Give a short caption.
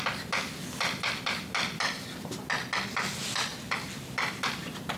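Chalk writing on a blackboard.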